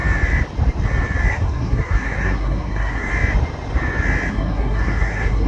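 A crow cawing seven times, about once a second, in an even series that stops near the end. Under it is the low rumble of an LNER Azuma train pulling slowly into the platform, growing louder.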